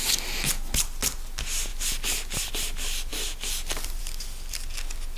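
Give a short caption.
Hands rubbing and pressing on folded cardstock, pressing freshly glued paper layers together: a scratchy rubbing and rustling of paper.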